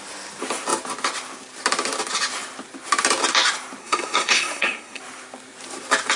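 Chef's knife cutting through dried, chilli-coated biltong on a wooden cutting board: a series of short scraping cuts, roughly one a second.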